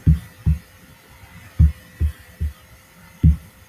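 Six soft, low knocks at irregular spacing over about three seconds, with a faint steady hum underneath.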